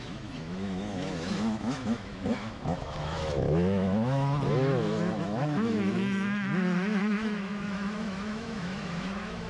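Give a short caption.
Dirt bike engines revving, their pitch rising and falling over and over with throttle and gear changes, at times two bikes heard at once.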